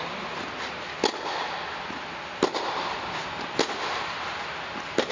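Tennis balls struck with rackets in a rally, five sharp hits about one every second and a half, with a short echo inside an inflated tennis dome.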